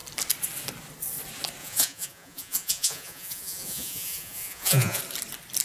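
Fingernails scratching and picking at a sticker label on a plastic shampoo bottle while peeling it off: a run of small scratches and clicks, with one louder rustle about five seconds in.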